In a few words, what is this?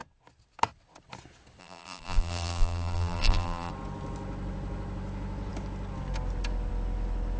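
buzzer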